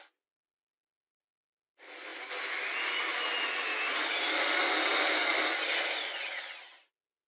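Hand-held electric drill running as it bores into a wooden disc. It runs steadily for about five seconds with a faint high whine, then stops suddenly.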